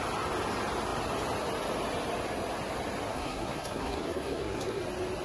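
HDPE double-wall corrugated pipe extrusion line running: a steady mechanical rushing noise with a faint steady hum.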